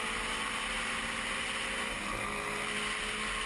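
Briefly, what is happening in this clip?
Honda CB350 parallel-twin engine running at racing speed, heard from a helmet camera with wind rushing over the microphone.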